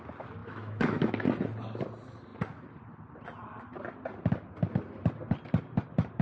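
Inline skate wheels rolling on concrete, then a clatter of hard knocks and scraping about half a second in as the skater hits the concrete ledge and goes down. Near the end comes a steady run of sharp clicks, about four a second.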